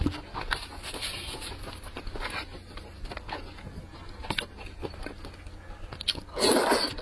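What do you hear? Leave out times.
Close-miked eating: biting into and chewing a crunchy deep-fried breaded food, with crackling crunches and wet mouth sounds, over a steady low hum.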